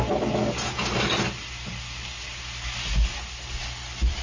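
Pork sausage, diced onion and red bell pepper starting to fry in a skillet: a faint steady sizzle. A short clatter about a third of half a second in, and a few dull knocks in the second half as a slotted spatula starts breaking up the sausage in the pan.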